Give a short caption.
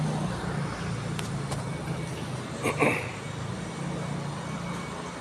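Steady low hum of an engine running, over a haze of traffic and street noise.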